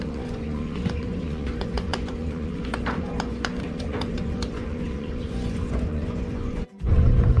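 Rabbit gnawing on a hanging dried-grass chew toy: irregular dry crunching clicks over a steady low hum. Near the end it cuts out for a moment and a louder low sound takes over.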